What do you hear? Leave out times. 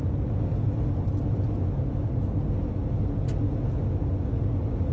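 Steady engine and road drone inside a Toyota van's cabin while it cruises along the highway.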